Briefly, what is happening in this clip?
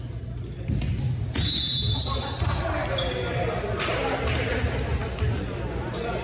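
Volleyball rally in a gymnasium: sharp slaps of hands and arms on the ball, and the ball hitting the hardwood floor, with echo in the hall.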